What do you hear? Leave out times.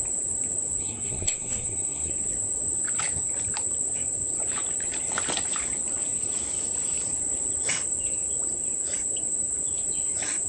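Insects droning steadily at one high pitch.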